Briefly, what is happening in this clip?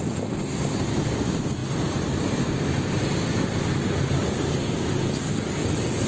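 Motorcycle engine running steadily in slow, congested road traffic, mixed with the rumble of the surrounding cars and motorcycles.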